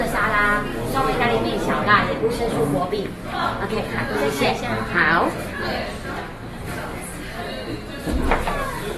Taipei, Taiwan - In the restaurant
In the restaurant, Sony PCM D50 + Soundman OKM II